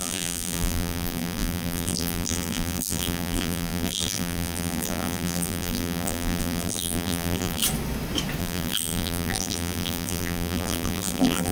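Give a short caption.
Close-up chewing of rice and omelette eaten by hand, with many short wet mouth clicks and smacks scattered throughout over a steady low hum.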